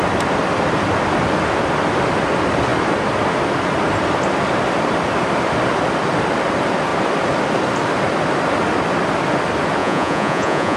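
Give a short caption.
Steady rush of wind on the microphone and water lapping around a kayak, with a few brief clicks or knocks.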